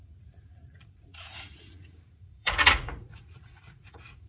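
Soldering iron set back down with a single sharp knock about two and a half seconds in, after a brief soft rustle, over a faint low hum.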